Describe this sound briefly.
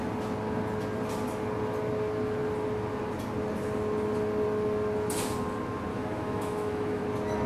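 Running sound inside a JR 185 series electric train at steady speed: a steady whine from the MT54 traction motors and gears over the deep rumble of wheels on rail.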